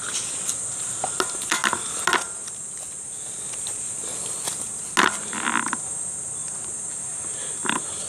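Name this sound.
insects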